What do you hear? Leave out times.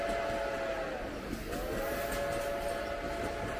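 Reading & Northern T-1 No. 2102's steam whistle blowing for the grade crossing: long blasts with a few short toots between, several notes sounding together as a chord.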